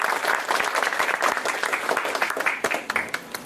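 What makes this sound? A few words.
applause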